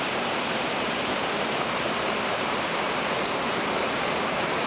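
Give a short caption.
A small waterfall and shallow rocky stream rushing steadily, water tumbling over boulders.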